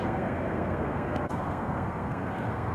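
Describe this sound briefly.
Outdoor ambience.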